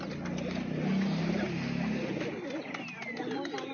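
Several red-tailed fancy pigeons cooing in a loft, their low warbling coos overlapping, with scattered short clicks and rustles of movement.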